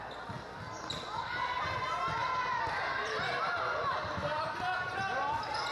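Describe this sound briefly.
Indoor volleyball rally in a large echoing hall: the ball is struck several times while players call out over a background of many voices.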